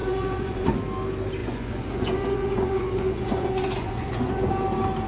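Kobelco crawler excavator running: a steady diesel drone with a whine that comes and goes every second or so, and scattered metallic clanks as the machine moves. One sharp knock stands out about half a second in.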